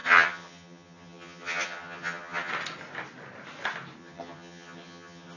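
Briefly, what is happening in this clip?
Irregular plastic clicking, rattling and knocking as kittens paw at a circular plastic ball-track toy.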